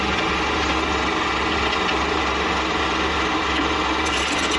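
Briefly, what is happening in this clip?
Rollback tow truck's engine idling steadily at a distance, with a few faint clicks and clanks from the wheel tie-down straps being fastened and tightened at intervals.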